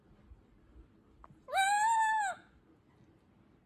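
A pet lory gives one loud drawn-out squawk of just under a second, nearly two seconds in. Its pitch rises, holds, then drops away at the end.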